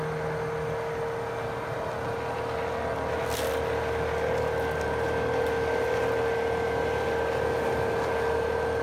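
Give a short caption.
Snowbo robotic snow plow's drive motors running as it travels along a snowy walkway: a steady whine, with a lower hum that fades in and out as it moves. A few light clicks.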